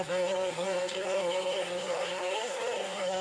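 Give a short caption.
Maruyama gas stick edger's small two-stroke engine running steadily at a high pitch as the blade cuts along the curb.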